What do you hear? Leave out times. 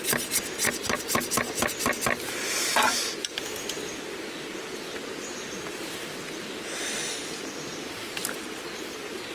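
Machete blade chopping and splitting bamboo strips.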